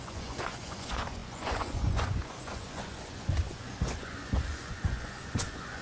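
Footsteps on a gravel, rock-based trail, an uneven walking rhythm with a few louder thuds in the second half.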